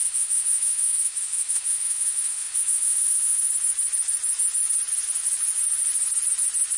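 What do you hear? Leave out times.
A chorus of insects chirring in a meadow.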